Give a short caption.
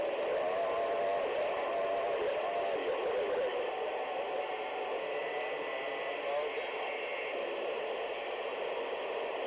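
CB radio receiver tuned to 27.185 MHz (channel 19) playing through its speaker: steady static with faint, garbled voices of other stations and brief whistling tones breaking through.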